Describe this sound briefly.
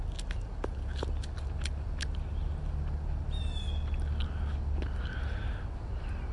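Woodland birds calling.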